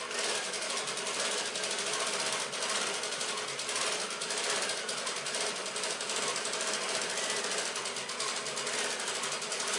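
Sewing machine head on a DIY CNC quilting frame, stitching steadily at speed with a fast, even needle rattle as the frame guides it through the pattern.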